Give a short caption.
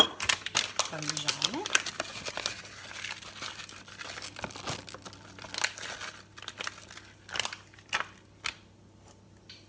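Metal spoon clinking and scraping against a metal pot while béchamel is spread into an aluminium foil tray.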